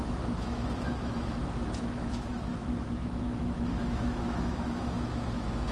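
Steady mechanical hum with rushing air noise from a running air-conditioning unit, with a few faint clicks.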